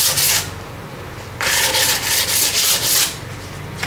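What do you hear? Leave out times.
Sandpaper rubbing by hand on the painted edges of a wooden dresser drawer, distressing the paint down to the wood.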